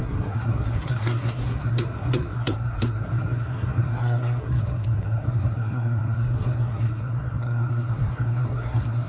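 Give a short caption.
Propane burner under a large stew kettle running with a steady low roar.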